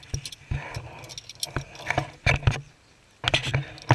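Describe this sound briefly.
Irregular metallic clinks, clicks and knocks of zip-line harness gear, carabiners and trolley, mixed with knocks from the camera being handled. They come in clusters.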